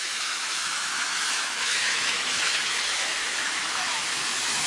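A car driving along a wet, flooded street: a steady hiss of tyres on water that grows louder about two seconds in, with a low engine hum near the end.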